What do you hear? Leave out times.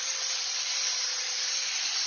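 Angle grinder fitted with a narrow belt-sander arm running steadily, its abrasive belt sanding along a carved wooden log: a continuous motor whine under the rasping hiss of the belt on the wood.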